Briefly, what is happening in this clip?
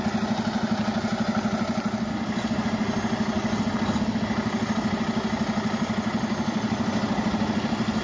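A heavy truck's diesel engine running steadily while it maneuvers the Hammar side-loader.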